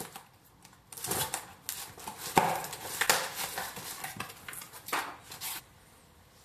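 A blade slitting packing tape and a cardboard box being pulled open: scraping, tearing and rustling of cardboard with a few sharp clicks, stopping abruptly about five seconds in.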